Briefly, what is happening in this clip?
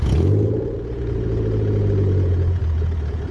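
Off-road 4x4's engine running at low speed, heard from inside the cab.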